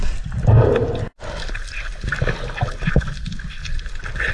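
Underwater ambience picked up by a diving camera: a steady wash of water noise sprinkled with scattered small clicks and crackles. There is a dull thump under a second in, and the sound cuts out completely for a moment about a second in.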